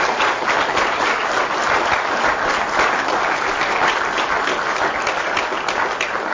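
Audience applauding: many hands clapping at once, starting suddenly and beginning to thin out near the end.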